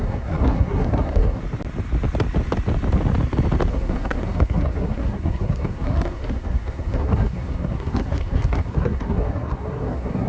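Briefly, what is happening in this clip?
Heavy wind buffeting on the microphone of a camera riding on a moving motorcycle, with the motorcycle running and its tyres crunching over a gravel road underneath.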